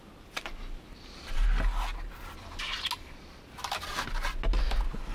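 Scattered light knocks, clicks and rustles of a thick, stiff bark slab and cord being handled against bamboo poles.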